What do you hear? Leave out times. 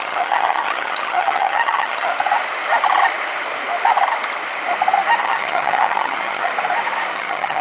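Dusky grouse clucking.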